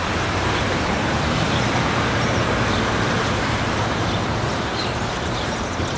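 Steady road-traffic ambience: a low, even rumble of distant traffic with a constant hiss.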